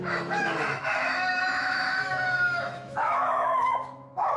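A rooster crowing: one long, loud call of about three seconds on a held pitch that drops slightly at the end. Three short, harsh calls follow in the second half.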